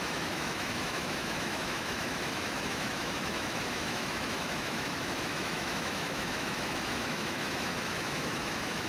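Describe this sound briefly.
Steady rush of river water, an even hiss with no separate splashes standing out.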